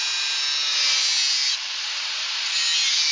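Angle grinder with a thin cutting disc cutting through steel plate: a steady high whine over a harsh hiss of disc on metal. The sound dips for a moment a little under two seconds in, then carries on harsher.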